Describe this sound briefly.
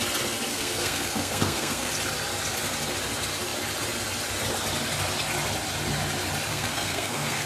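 Bathtub faucet running, water pouring steadily into the tub as a constant rush that starts and stops suddenly.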